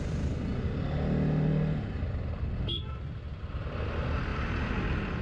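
Traffic noise heard from a TVS Apache RR310 motorcycle riding slowly between heavy trucks: steady engine and road rumble, with a held engine drone about half a second in and a single sharp click about two and a half seconds in.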